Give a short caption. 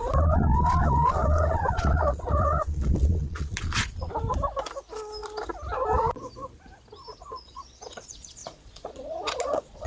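Brown laying hens clucking and calling.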